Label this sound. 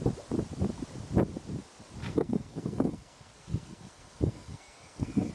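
wind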